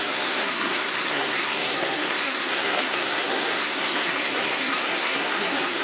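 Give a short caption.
Water gushing steadily from a bathtub tap into the tub, an even unbroken rush.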